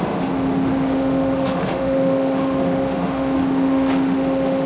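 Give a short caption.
Steady machinery hum aboard a ship, holding one low pitched tone with higher overtones and no change in speed, with a few light clicks scattered through it.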